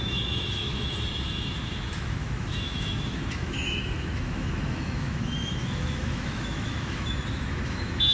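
Steady low rumble of road traffic, with several brief high-pitched tones over it and a short, louder high toot about seven and a half seconds in.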